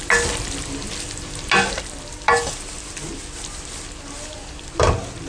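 A spoon stirring cooked potato fries in a metal karahi, knocking and scraping against the pan about five times, some knocks leaving a brief ring, the loudest a little after four and a half seconds in.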